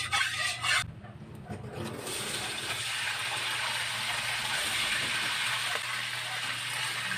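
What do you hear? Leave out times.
Diced pork fat frying in hot oil in a wok.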